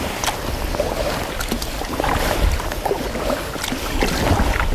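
Kayak paddle strokes on calm lake water: the blade dipping in, with drips and small splashes falling off it, over a low rumble.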